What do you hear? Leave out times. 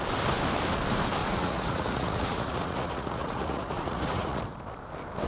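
Rushing airflow over the onboard camera of a Starfire 48-inch EPP foam flying wing glider as it slope-soars fast along a cliff face.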